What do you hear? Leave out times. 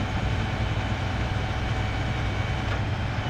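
Heavy boom truck's diesel engine running steadily with a low hum, while the truck-mounted knuckle-boom crane is worked.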